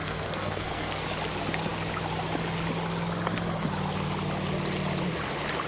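Creek water running steadily over a shallow rocky riffle and a concrete ledge. A faint low hum underneath stops about four and a half seconds in.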